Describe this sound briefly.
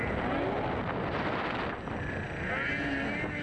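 Racing snowmobile engines revving up and down as the sleds take the jumps, more than one at a time.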